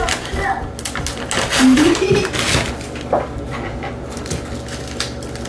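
Scattered light clicks and rattles of plastic candy packaging and a sprinkle tub being handled on a table, with a brief voice about one and a half seconds in.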